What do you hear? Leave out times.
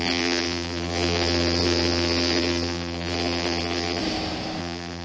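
Engines and road noise on a snowy street.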